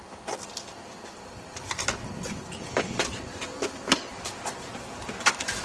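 Scattered sharp knocks and clanks over a steady low rumble, coming more often from about one and a half seconds in, as of someone climbing over metal railings and a fence.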